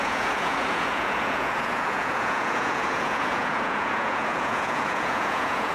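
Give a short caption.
Road traffic: cars running past.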